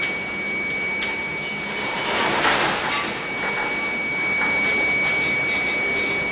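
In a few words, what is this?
storm waves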